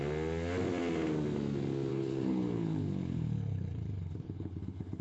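Motorcycle engine revved hard through a replica Akrapovic slip-on silencer with its dB killer valve open, ear-splitting when revved. The revs climb to a peak about a second in, then fall away and settle to a steady idle near the end.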